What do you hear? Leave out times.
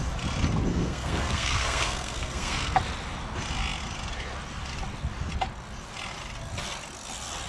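Cyclocross bike ridden over the rollers of a pumptrack.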